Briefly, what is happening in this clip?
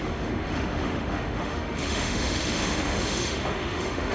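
New York City Subway 3 express train pulling into an underground station.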